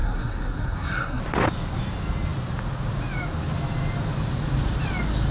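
Kitten meowing repeatedly, short falling cries about once a second, over a steady low rumble. A single sharp click about one and a half seconds in.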